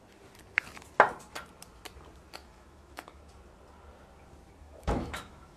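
A handful of scattered sharp clicks and taps, the loudest a bit over a second in, then a duller thump about five seconds in.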